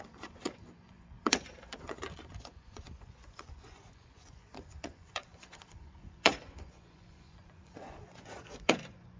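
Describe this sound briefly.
Plastic trim clips snapping loose as a trunk-lid trim panel is pried off with a plastic pry tool: a scatter of sharp clicks and snaps.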